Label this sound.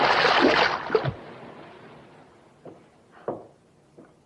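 water splash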